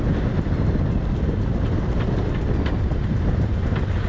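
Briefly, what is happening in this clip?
Strong wind buffeting the microphone aboard a sailboat under sail, a steady loud rumbling rush with water noise around the boat and a few faint ticks.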